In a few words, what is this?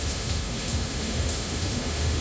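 rain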